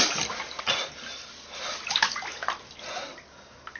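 Water splashing and sloshing in a filled bathtub as a person shifts in it: a loud splash at the very start, then a few smaller, scattered splashes.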